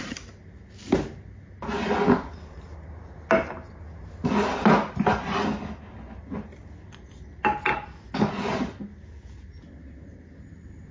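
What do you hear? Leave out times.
Kitchen handling sounds as breakfast is put together.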